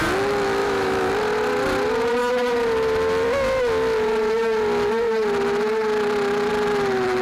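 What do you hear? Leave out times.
Brushless motors and propellers of a 250-size FPV mini quadcopter whining steadily in flight, the pitch wavering and briefly dipping and rising a few times with throttle changes, heard close up through the onboard camera.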